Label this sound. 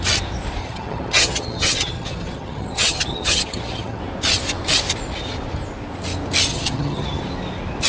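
spray paint can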